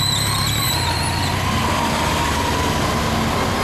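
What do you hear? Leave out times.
BMW K100RT sidecar outfit's four-cylinder engine revving as it pulls away.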